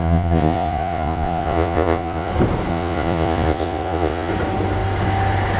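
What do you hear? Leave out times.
Running sound inside an E233-1000 series electric train: the Mitsubishi IGBT-VVVF inverter and traction motors whine, the pitch rising slowly as the train picks up speed. Under the whine there is a steady rumble and the clickety-clack of the wheels on the rails.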